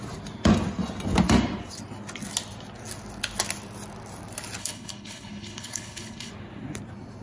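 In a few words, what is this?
adhesive film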